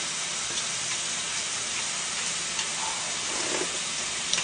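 Thin slices of fresh pork belly sizzling in a hot pan, a steady hiss with a few small pops of spitting fat.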